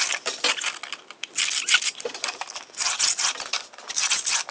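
Red pencil and aluminium level scraping on a rough, brushed mortar scratch coat while level lines are marked, in a series of short scratchy strokes with pauses between them.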